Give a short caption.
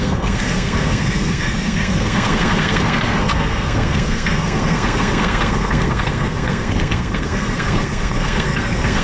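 Mountain bike riding down a dirt singletrack: steady wind buffeting the camera microphone over the roar of knobby tyres on dirt, with small clatters from the bike over bumps.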